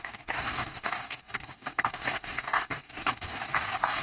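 Frozen meatballs and chopped vegetables sizzling softly in a little chicken stock in a cast iron stew pot, a steady hiss with small irregular crackles.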